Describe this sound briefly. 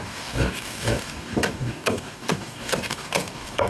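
A machete chopping a pile of leafy greens on a tarp over hard ground.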